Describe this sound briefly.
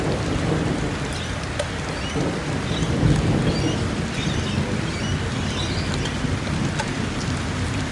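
Rain falling steadily during a thunderstorm.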